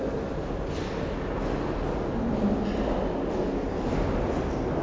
berlin, donaustraße: rathaus neukölln, bürgeramt, treppenhaus - the city, the country & me: neukölln townhall, citizen centre, stairwell
the city, the country & me: february 18, 2013
Berlin, Deutschland, European Union, 18 February 2013